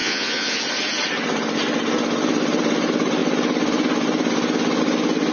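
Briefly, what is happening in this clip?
Homemade circular-saw bench driven by a small diesel engine, ripping a long plank of timber lengthwise and running steadily throughout. The sound shifts a few times between a lower hum and a high whine.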